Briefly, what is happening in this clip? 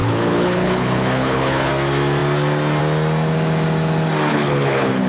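Honda PCX 160 scooter's single-cylinder engine revving hard through an aftermarket stainless 'standar racing' exhaust, with the rear wheel spinning freely on the stand.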